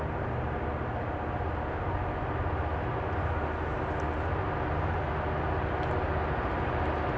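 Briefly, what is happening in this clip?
Distant approaching EMD SD40-2 diesel locomotives, their 16-cylinder two-stroke engines running as a steady low drone that grows gradually louder.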